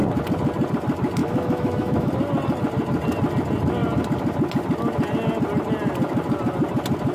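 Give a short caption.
Small outrigger boat's inboard engine running with an even pulsing beat.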